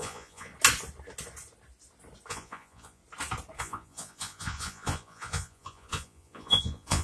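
Irregular clicks, scrapes and rustles of electrical wires and a hand tool being worked at a plastic electrical box in a stud wall. There is a sharp knock about a second in and a brief squeak near the end.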